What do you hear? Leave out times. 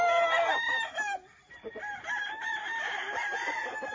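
Gamefowl roosters crowing, one long crow after another, some overlapping, with short breaks.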